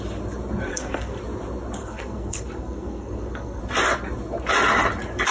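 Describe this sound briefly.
Sipping and slurping from a small drink carton.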